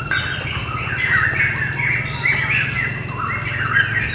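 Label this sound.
birds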